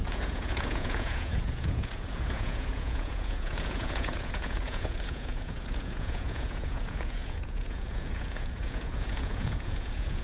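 Downhill mountain bike riding fast down a dirt trail: tyres rolling and crunching over the surface, with scattered clicks and rattles from the bike and a steady wind rumble on the action camera's microphone.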